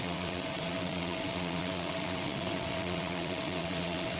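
Steady mechanical hum at a constant pitch over an even hiss, unchanging throughout.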